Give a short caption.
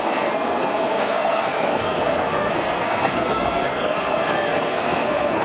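Ringling Bros. and Barnum & Bailey circus train cars rolling past with steady, loud wheel-on-rail noise and clickety-clack over the rail joints.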